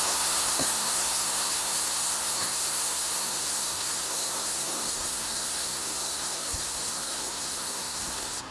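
A steady high hiss that starts suddenly and cuts off abruptly about eight and a half seconds in, followed by a single short thump.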